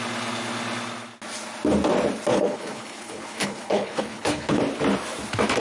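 A steady hum, then, after a short break, a string of irregular knocks and clatters as the lid panel of an aluminium-edged road case is gripped and moved.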